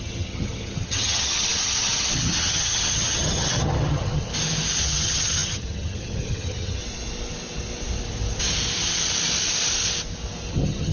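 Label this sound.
spray paint can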